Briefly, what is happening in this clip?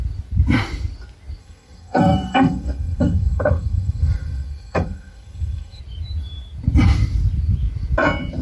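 Metal clanks and knocks of a socket wrench with a steel pipe extension being fitted and worked on the bolts of an Ursus tractor's rear wheel weight. About a dozen separate, unevenly spaced strikes.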